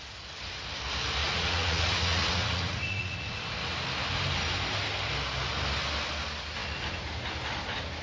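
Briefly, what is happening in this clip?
A rail vehicle, a train or a tram, rumbling and clattering past.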